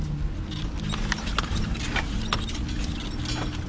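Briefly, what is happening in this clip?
Car engine running low under way on a rough dirt track, heard inside the cabin, with irregular knocks and rattles from the body and suspension over the bumps.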